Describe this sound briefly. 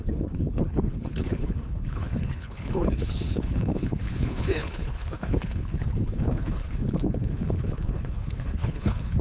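Strong wind buffeting the microphone on a small inflatable boat in a choppy sea, in uneven gusts, with a few brief high squeaks.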